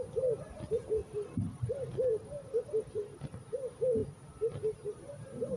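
Dove cooing: soft rising-and-falling coos repeated steadily in short runs of two to four notes. A couple of low thuds come in between.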